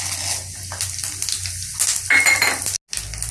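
Chana dal, urad dal, cumin and mustard seeds sizzling in hot oil in a steel kadai as the tempering is poured in. There are sharp metal clinks about two seconds in, followed by a short ring, and the sound cuts out for a moment just after three seconds.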